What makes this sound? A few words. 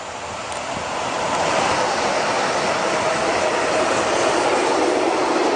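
freight train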